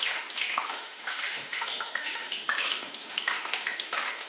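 Hot oil sizzling in a pan: a steady crackling hiss.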